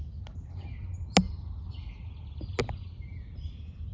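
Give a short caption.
Many birds singing and chirping over a low, steady outdoor rumble.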